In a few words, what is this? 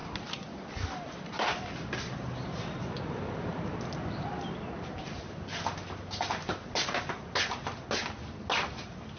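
footsteps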